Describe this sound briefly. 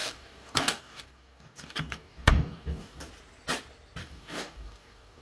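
An angle grinder runs against a small metal plate.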